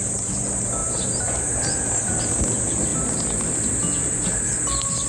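Steady high-pitched insect chorus droning without a break, under faint room tone.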